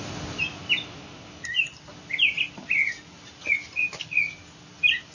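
A songbird singing: a run of short chirps, a dozen or so irregularly spaced notes, some rising and some falling.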